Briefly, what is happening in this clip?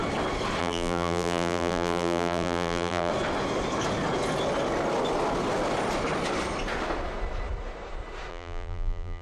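A long freight train of tank wagons passing over a level crossing.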